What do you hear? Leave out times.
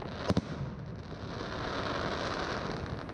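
Aerial firework shells bursting in a display, a dozen or more sharp bangs at irregular intervals. Between them come stretches of hissing crackle, over a steady low rumble.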